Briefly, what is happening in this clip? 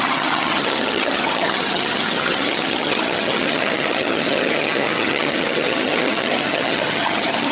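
Shallow rocky stream running over a small cascade: a steady rush of water, with a couple of light clicks.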